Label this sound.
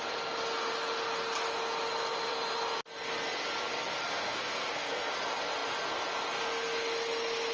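vacuum cleaner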